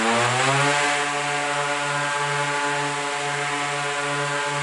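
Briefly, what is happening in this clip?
Two MAD M20 electric drone motors spinning 32-inch ducted propellers at high throttle.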